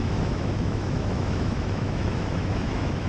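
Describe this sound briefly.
Jabiru J160 light aircraft in level flight: the steady drone of its four-cylinder engine and propeller, with a constant low hum, buried in loud wind rushing over the microphone.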